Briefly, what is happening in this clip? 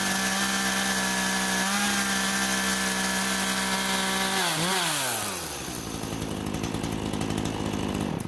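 Makita MEA3600L two-stroke chainsaw engine catching and idling.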